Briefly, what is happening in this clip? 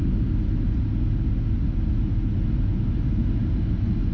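Steady low rumble of a Boeing 737-800 in flight, from its CFM56-7B jet engines and the airflow, heard inside the cabin by the wing.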